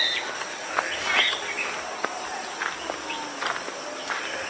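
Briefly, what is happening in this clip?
Rural outdoor ambience: a steady high-pitched insect drone, with many short bird chirps scattered through it and now and then the light steps of someone walking on a dirt path.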